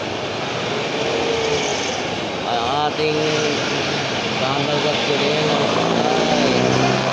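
City street traffic going by: motorcycles and a box truck passing close, under people's voices talking.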